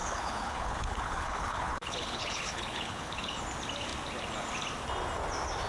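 Woodland ambience: small birds chirping and twittering over a steady background hiss, with a brief dropout about two seconds in.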